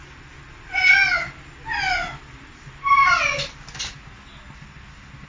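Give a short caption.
A cat meowing over and over: a quick cluster of short falling calls.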